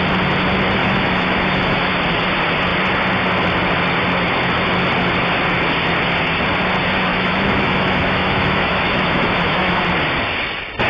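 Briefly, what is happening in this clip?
Blade 180 QX quadcopter's motors and propellers buzzing loud and steady with a low hum, heard on its own onboard camera.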